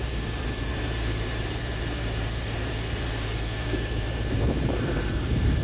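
Steady low hum of a standing Merseyrail electric train, with a faint high whine above it and a few short irregular knocks about four and a half to five and a half seconds in.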